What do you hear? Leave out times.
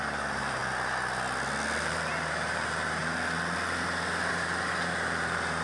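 Sonalika tractor's diesel engine running hard under heavy load, pulling a disc harrow through dry soil.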